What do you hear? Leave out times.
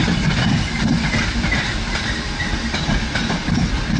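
Electric locomotive hauling a train of passenger coaches past on the station tracks.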